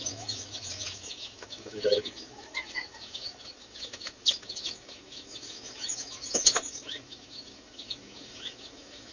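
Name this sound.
bird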